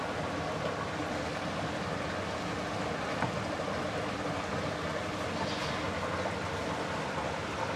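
Steady rushing of flowing water, an even hiss that doesn't change.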